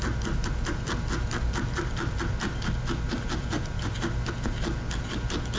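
Felting needle tool stabbing rapidly and repeatedly into wool, a steady run of sharp ticks at about seven stabs a second, over a low steady hum.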